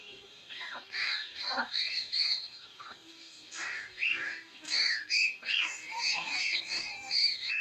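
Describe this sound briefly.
A brood of ducklings peeping: a busy, continuous run of many short, high chirps overlapping one another.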